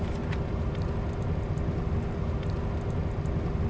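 Steady flight-deck ambience of a parked Boeing 737-800: an even rush of air with a low rumble and a constant hum, with a few faint clicks scattered through it.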